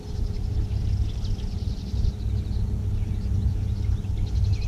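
Small birds trilling and chattering in rapid runs of high notes, over a low, uneven rumble of wind on the microphone and a faint steady hum.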